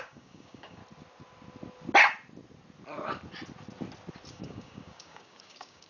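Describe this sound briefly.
Pug-mix puppy barking.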